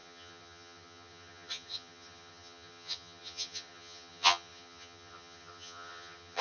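Small clicks and snaps of a Beyblade Flash Sagittario top's parts being taken apart and refitted by hand while it is switched from tap mode to stamina mode. A few scattered clicks, the loudest about four and a half seconds in, then a quick cluster of clicks near the end.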